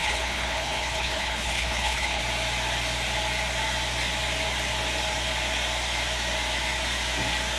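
Steady low hum with an even hiss: background room noise, with no distinct handling sounds.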